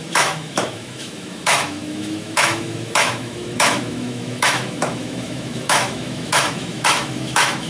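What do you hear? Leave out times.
Hammer blows on a chisel cutting an opening through thin steel sheet, each a sharp metallic strike with a short ring.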